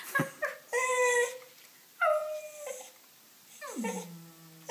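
A dog howling in a series of drawn-out, whimpering cries, several in a row with pauses between them. Some fall in pitch, and one slides far down near the end.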